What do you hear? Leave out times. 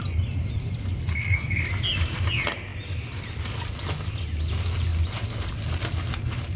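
Water splashing and sloshing in a plastic basin as toy figures are moved and dunked, with short bird chirps recurring in the background.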